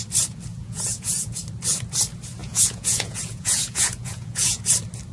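Small four-legged servo-driven walking robot stepping across carpet: quick, evenly repeated hissing bursts from its servos whirring and its feet scuffing, about three a second, over a steady low hum.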